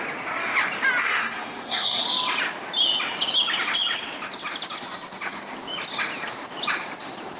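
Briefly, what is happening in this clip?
Dusk chorus of many songbirds calling and singing over one another.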